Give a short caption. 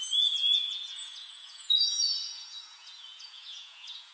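Songbirds singing.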